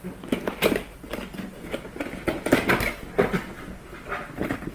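Lid of a two-part cardboard box being worked loose and lifted off its base: irregular scraping, rustling and small knocks of cardboard.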